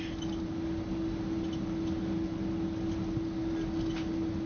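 Cabin noise of a Boeing 767-300ER taxiing after landing: steady jet engine and airflow rumble with one constant low drone running through it. Two faint clicks, one at the start and one about four seconds in.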